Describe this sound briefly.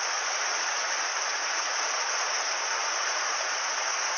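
Headwater mountain stream running over small cascades among boulders.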